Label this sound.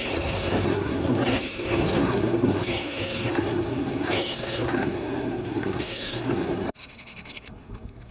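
drill press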